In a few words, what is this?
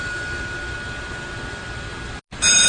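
bell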